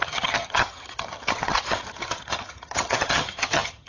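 Plastic-and-cardboard lure packaging being opened by hand: crinkling and crackling with a quick run of sharp clicks and snaps as the clear plastic tray is pulled out of the box. It thins out in the last second.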